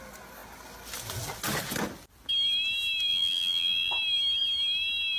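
A robotic lawn mower's alarm sounding, beginning about two and a half seconds in: a steady high-pitched tone with a warble that rises and falls about once a second. Before it comes a single short bump.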